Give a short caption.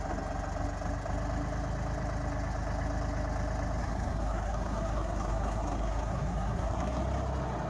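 Holder A55 tractor's diesel engine running steadily under load while driving a Röll double-rotor mulcher through grass.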